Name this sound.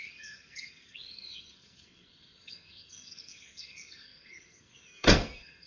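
wooden boards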